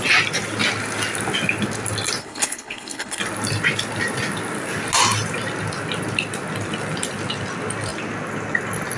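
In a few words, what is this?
frying food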